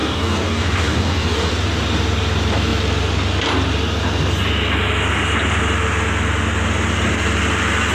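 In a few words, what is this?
excavator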